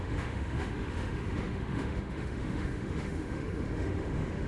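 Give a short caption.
Freight cars of a mixed manifest train rolling past: a steady heavy rumble of steel wheels on rail, with a faint high steady whine from the wheels and a few scattered clanks.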